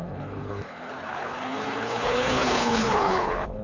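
Ford Mustang Shelby GT350's 5.2-litre flat-plane-crank V8 accelerating hard at full throttle. Its note dips briefly about a second in, then climbs in pitch and grows louder, and the loud rush cuts off abruptly near the end.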